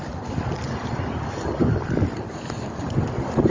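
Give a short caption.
Wind buffeting the microphone outdoors: a low rumble that rises and falls in uneven gusts.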